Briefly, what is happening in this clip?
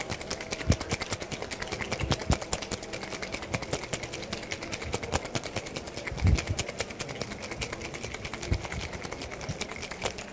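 Ice rattling fast and hard inside a cocktail shaker worked in the Japanese hard-shake style, a rapid, even clatter of many cubes striking the metal.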